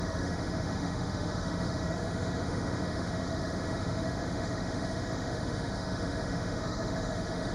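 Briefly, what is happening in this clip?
Steady droning hum with several held tones over a low rumble and no change throughout: the engine and rotor noise of the news helicopter filming the scene from above.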